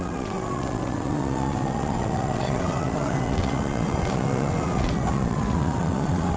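Police car siren in a slow wail, its pitch rising and falling about every four seconds, over the engine and road noise of the moving patrol car, heard from inside the car.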